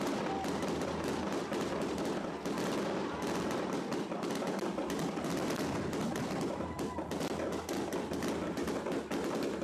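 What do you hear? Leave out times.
Aerial fireworks going off in a loud, rapid, near-continuous barrage of bangs and crackles.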